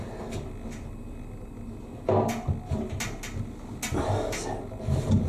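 A plastic drum paddle being pushed and clicked into place inside a washing machine's steel drum: a sharp knock about two seconds in, then a few lighter clicks and some rubbing.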